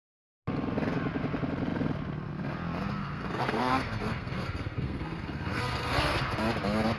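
Dirt bike engine running, heard from a camera mounted on the bike, starting abruptly about half a second in; the engine pitch rises and falls as the throttle is worked.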